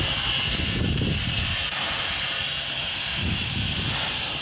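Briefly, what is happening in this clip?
Outdoor ambience.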